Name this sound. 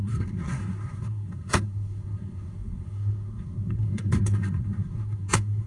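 clock knob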